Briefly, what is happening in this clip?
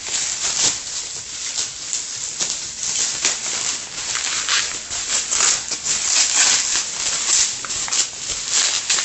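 Plastic bubble wrap crinkling and rustling as it is pulled off a parcel by hand.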